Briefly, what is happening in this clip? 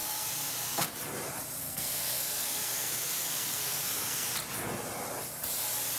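Carpet-cleaning extraction wand working a rug: a loud, steady hiss of suction and water spray.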